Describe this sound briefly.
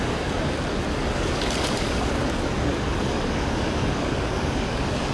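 Steady rushing noise of water pouring through a dam spillway, mixed with wind on the microphone.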